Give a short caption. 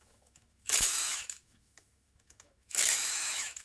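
Milwaukee Fuel cordless impact wrench with a 10 mm 12-point Sunex impact socket, hammering off connecting-rod nuts in six short bursts.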